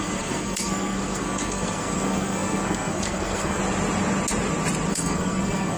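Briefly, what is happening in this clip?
Metal-on-metal clicks and knocks of pliers working the pad retaining pin out of a Mercedes-Benz front brake caliper, over a steady low hum.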